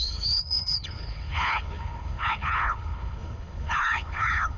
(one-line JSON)
{"title": "Back Ln, York, UK - Ryedale Show ... sheepdog trials ...", "date": "2017-07-25 11:30:00", "description": "Sheepdog trials ... open lavalier mics clipped to sandwich box ... plenty of background noise ...", "latitude": "54.25", "longitude": "-0.96", "altitude": "50", "timezone": "Europe/London"}